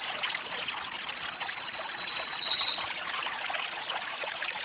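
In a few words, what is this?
crested jay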